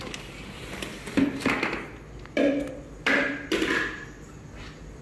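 A sharp knock right at the start, then a handful of short knocks and bumps about one to three and a half seconds in, fading to quiet near the end.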